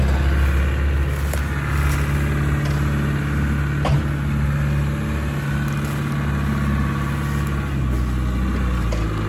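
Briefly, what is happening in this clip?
Land Rover Discovery engine running at low revs as the vehicle crawls off-road.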